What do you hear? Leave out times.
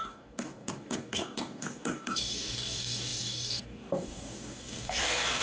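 Kitchen sounds of an omelette being made: scattered clicks and knocks of utensils against a ceramic bowl and cutting board.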